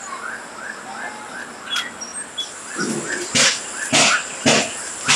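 A dog barks four times, evenly spaced about half a second apart, over a steady high insect drone and a soft chirping call that repeats a few times a second.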